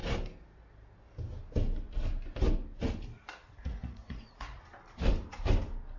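Utility knife cutting through a drywall ceiling by hand: about a dozen irregular sharp scraping strokes with dull knocks as the blade is forced along the cut line, finishing a cut that the drywall saw, set too shallow, did not take through.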